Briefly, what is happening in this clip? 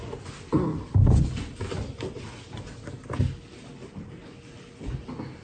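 Grocery packages being picked up and set down on a table: scattered knocks and rustling.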